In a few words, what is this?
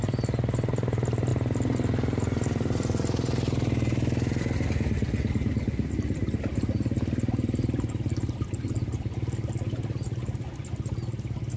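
motorcycle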